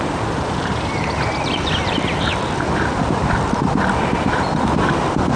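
Hoofbeats of a horse cantering on a sand arena: dull thuds that grow louder and closer together as the horse approaches.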